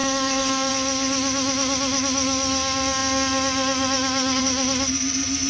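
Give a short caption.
Handheld rotary tool running with an abrasive bit, a steady high motor whine, as the bit grinds and sands the grooves of a metal ring.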